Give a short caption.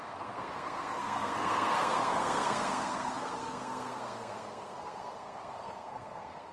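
Road traffic passing close by.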